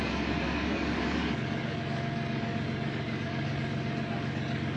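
A boat's engine running steadily under way, with a hiss of wash and wind over it. The engine note changes abruptly about one and a half seconds in.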